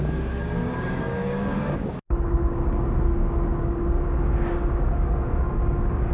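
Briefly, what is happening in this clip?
Japanese kei mini-truck's small engine and road noise in the cab while driving.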